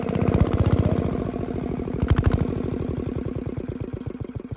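Small diesel engine of an irrigation pumping set running with a fast, even knock. Near the end it slows and fades as the stop lever is pressed to shut it down.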